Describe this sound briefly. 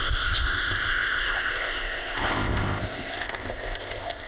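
Underwater sound through a GoPro's housing.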